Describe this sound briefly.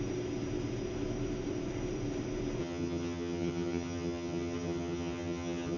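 Combine harvester running steadily while harvesting soybeans and unloading through its auger into a grain cart alongside, with a few faint clicks.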